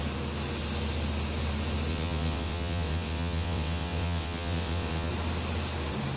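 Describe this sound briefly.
Scania OmniCity single-deck bus heard from inside the passenger saloon: a steady low diesel engine hum with general ride noise.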